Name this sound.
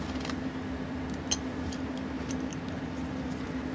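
watch movement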